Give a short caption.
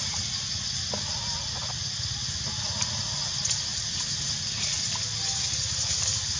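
Forest ambience: a steady high-pitched whine over a low rumble.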